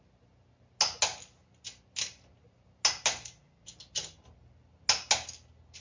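Ratchet wrench clicking in short runs of two or three sharp clicks, about one run a second, as a rocker-shaft support nut on a BMW R90/6 airhead cylinder head is being retightened.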